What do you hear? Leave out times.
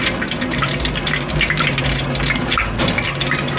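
Hot frying oil in an iron karahi crackling with many small pops and drips as a deep-fried potato naan is held above it on a slotted skimmer to drain.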